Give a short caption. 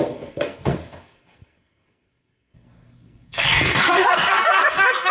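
Scattered light knocks and scrapes of a cardboard tissue box as a cat with its head stuck in it moves and bumps about on a hard floor.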